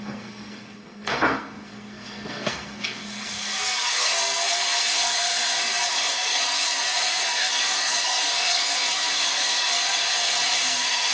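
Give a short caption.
Evolution steel-cutting miter saw cutting through square steel tube.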